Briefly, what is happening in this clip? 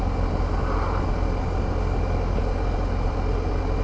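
BMW R1250 GS Adventure's boxer-twin engine running steadily while the motorcycle cruises, a continuous low rumble mixed with wind and road noise at the rider's position.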